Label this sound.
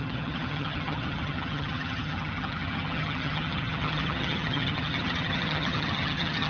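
propeller airplane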